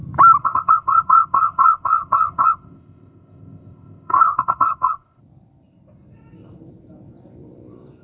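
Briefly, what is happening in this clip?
Zebra dove (perkutut) singing: a run of about ten quick, evenly spaced staccato cooing notes.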